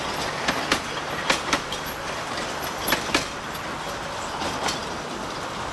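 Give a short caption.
Narrow-gauge steam train's carriages rolling past, the wheels clicking unevenly over rail joints and points.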